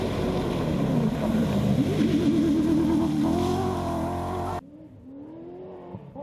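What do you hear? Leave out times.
Cross-country rally cars, among them a Toyota Hilux, accelerating hard on gravel with engines revving up and down as they pass. Three separate passes, each breaking off suddenly into the next.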